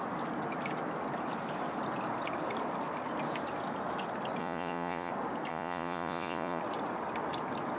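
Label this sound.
cat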